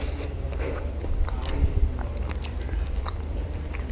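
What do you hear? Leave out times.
Mouth sounds of someone eating pav bhaji, soft bread rolls dipped in spiced vegetable curry: chewing with scattered wet clicks.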